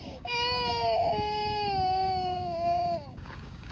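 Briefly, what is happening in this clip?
A toddler crying: two long drawn-out wails, each sagging in pitch as it ends, with a short sob between them.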